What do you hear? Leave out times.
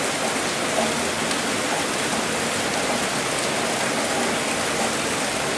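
Heavy rain falling steadily: a dense, even hiss with the odd slightly louder drop.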